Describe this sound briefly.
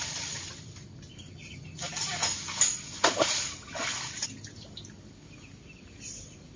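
Banana leaves rustling and crackling in irregular bursts as a banana blossom is knocked down from the plant with a long pole.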